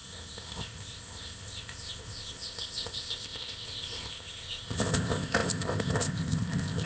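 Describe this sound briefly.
Chickens clucking and chicks peeping in short falling chirps, over the scrape and knock of a stone roller grinding spices on a flat grinding stone.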